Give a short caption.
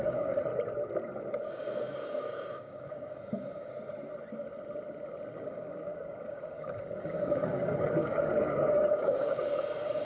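Scuba breathing through a regulator, heard underwater from the diver holding the camera.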